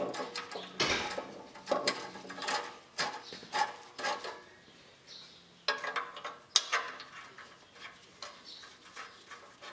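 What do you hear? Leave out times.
Irregular metallic clicks and clinks as nuts are run onto the studs of the exhaust front-pipe flange under a Toyota Harrier, refitting the exhaust pipe.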